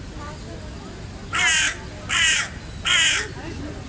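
A crow cawing three times in quick succession, starting about one and a half seconds in, over a steady low background rumble.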